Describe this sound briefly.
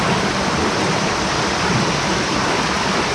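River water rushing over rocks in shallow rapids, a steady rush of white water.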